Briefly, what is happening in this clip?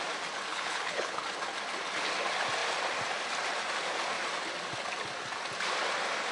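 Pool water splashing and sloshing steadily as a polar bear wrestles a blue plastic drum in the water, with a few sharper hits scattered through.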